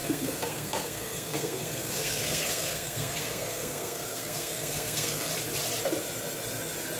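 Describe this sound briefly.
Water running from a sink tap while a straw water bottle is washed and rinsed.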